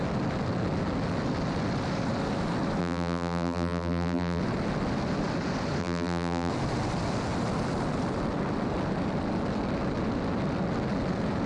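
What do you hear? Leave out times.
Steady, loud rush of wind over a visor-mounted camera at racing speed, with the engine of a Honda-powered IndyCar running at high revs underneath as a thin, even engine note.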